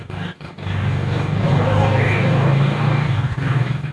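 A steady low mechanical hum, like a running motor, over background noise. It breaks up briefly near the start and cuts off abruptly about four seconds in.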